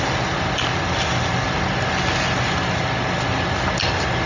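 Steady low background hum, with two brief sharp clicks, one about a second in and one near the end.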